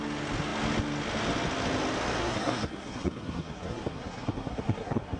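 Vehicle on the move, a steady mix of engine hum and road noise with a low engine note that shifts pitch once. About two and a half seconds in it cuts off suddenly to a quieter outdoor hiss with a few knocks.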